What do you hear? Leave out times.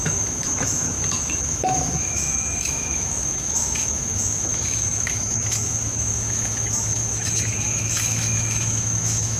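Night-time insect chorus: a steady, high-pitched, pulsing trill.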